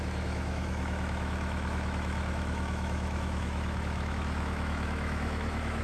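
Kubota L5018 tractor's diesel engine idling steadily.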